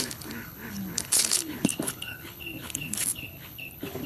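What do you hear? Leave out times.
Handling of a plastic strawberry-shaped candy case: sharp plastic clicks as it is opened and small hard candies clicking as they tip into a palm.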